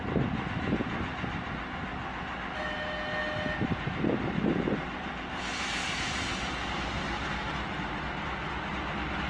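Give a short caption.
GE C36-7i diesel locomotive pulling away with a freight train.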